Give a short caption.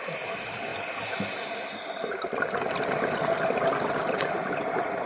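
Scuba diver breathing through a regulator underwater.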